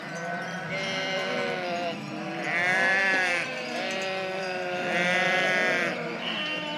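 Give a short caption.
A flock of sheep bleating, with many calls overlapping.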